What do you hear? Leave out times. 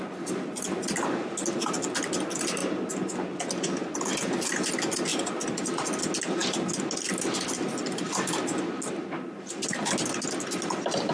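Typing on a computer keyboard: a run of quick, faint key clicks as a sentence is typed.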